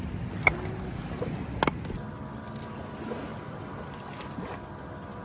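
Split firewood dropped into a ring of sandstone rocks: two sharp wooden knocks, about a half and one and a half seconds in. A steady hiss of small waves lapping at the shore runs underneath.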